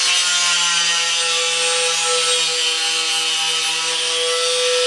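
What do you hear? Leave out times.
Angle grinder with a new cutoff wheel cutting through the steel grille bars of a 1933–34 Ford truck grille shell: a continuous harsh cutting noise over the steady hum of the motor, with a few brief dips.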